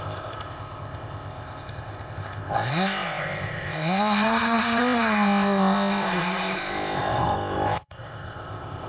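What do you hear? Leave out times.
Gasoline chainsaw cutting through a wooden utility pole lying on the ground, its engine revving up and dropping back several times.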